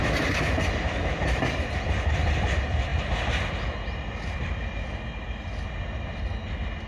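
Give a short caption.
Freight train of oil tank wagons rolling past, the wheels clattering over the rail joints.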